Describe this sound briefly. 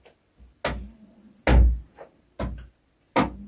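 A string of irregular sharp knocks and clicks, about ten, with near silence between them.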